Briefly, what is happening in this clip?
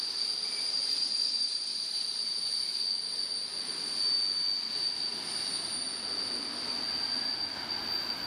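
MÁV class V43 (431) electric locomotive and its passenger carriages pulling into a station stop, with a steady high-pitched wheel squeal.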